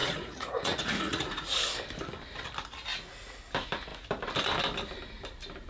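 Several sharp light clicks and knocks, scattered irregularly, over soft rustling movement.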